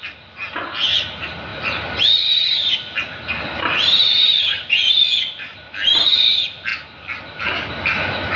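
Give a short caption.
Piglet squealing loudly and repeatedly while restrained for castration.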